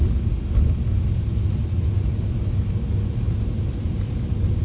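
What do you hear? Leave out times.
Steady low rumble inside a moving car, driving on rain-soaked streets, with a few sharp ticks.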